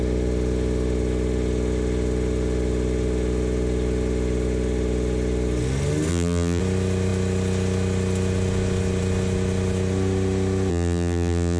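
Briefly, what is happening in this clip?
Engine-driven welding generator running at full speed under welding load.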